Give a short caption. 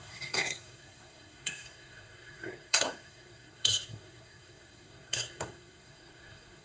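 Metal fork clinking against a cooking pot while turning palitaw rice cakes in boiling water.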